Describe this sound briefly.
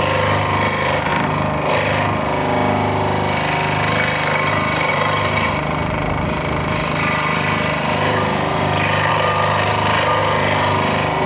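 Scroll saw running steadily, its reciprocating blade cutting through a wooden board as the board is fed and turned along tight curves.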